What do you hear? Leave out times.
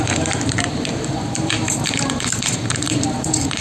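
Foil lid of a small snack cup being peeled open by hand: crinkling and tearing with scattered sharp crackles.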